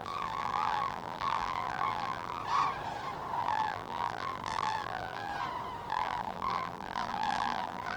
Linum, Fehrbellin, Germany - Migrating Cranes in Flight1
During their autumn migration northern Europe's cranes gather in hundreds of thousands at Linum to feed up before continuing their journey southwards. They are an amazing sight. Puctually, at dusk, flocks of up to 50 birds pass overhead in ever evolving formations trumpeting as they go. Equally punctual, herds of human birdwatchers turn up to see them, chatting to each other and murmuring on their phones. The Berlin/Hamburg motorway is a kilometer away and Tegel airport nearby. The weather on this evening was rainy and yellowing poplar leaves were hissing in the wind. These are the sound sources for this recording.
7 October 2014